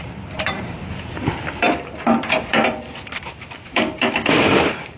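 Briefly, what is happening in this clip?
Scattered clicks, clinks and light knocks of a radiator mounting bracket and small hardware being handled and fitted against an aluminium radiator, with a couple of longer rattling handling noises.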